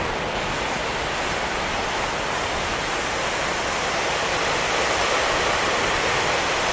和平里, Chenggong Township - Sound of the waves
Sound of the waves, on the rocky shore, Very hot weather
Zoom H2n MS+ XY
Chenggong Township, Taitung County, Taiwan, 6 September